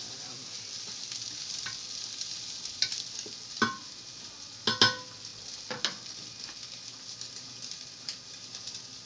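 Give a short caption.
Chicken liver and gizzards sizzling as they sauté in a pan, with a steady hiss.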